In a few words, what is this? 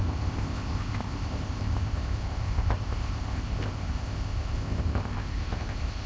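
boat engine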